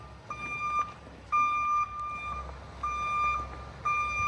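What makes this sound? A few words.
backup alarm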